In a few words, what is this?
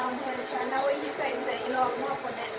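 blender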